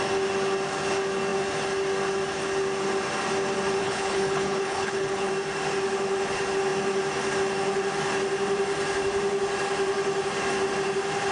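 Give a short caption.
Asada Beaver 4 Eco portable band saw running steadily while its blade cuts through a 4-inch pipe: an even mechanical hum with one strong steady tone.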